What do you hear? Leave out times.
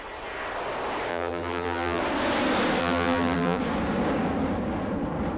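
JCB 3DX backhoe loader's diesel engine revving hard under hydraulic load as the backhoe digs and lifts a bucket of soil.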